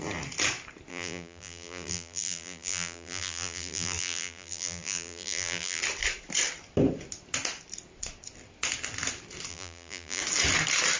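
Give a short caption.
Plastic wrapping of an LOL Surprise Boys ball being peeled and torn off by hand: a run of short crackles and rustles.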